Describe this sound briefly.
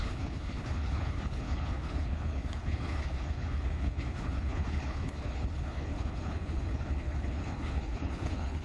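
Norfolk Southern freight train's open hopper cars rolling along the rails, a steady low rumble.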